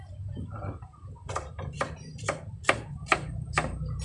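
Knife chopping a cucumber into small pieces on a wooden cutting board: a few light cuts, then about a second and a half in a steady run of sharp chops, about two to three a second.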